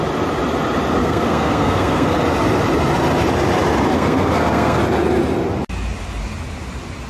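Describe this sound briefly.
Backhoe loader driving through floodwater: its engine and the pushed water make a steady noisy rush that grows louder as it comes closer.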